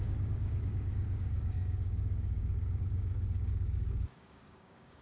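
1970 Plymouth Fury III on the move, a steady low rumble heard from the driver's seat, which cuts off suddenly about four seconds in and leaves a faint low hum.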